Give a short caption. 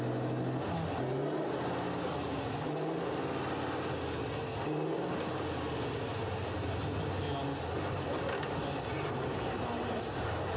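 Tatra 815 6x6 trial truck's diesel engine working hard as the truck crawls over a steep obstacle, with a high whistle that rises and falls with the throttle.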